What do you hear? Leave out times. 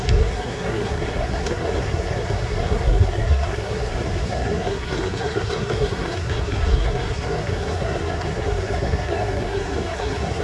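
Bow-mounted electric trolling motor humming steadily, with water lapping and trickling against the boat's hull and a few soft knocks.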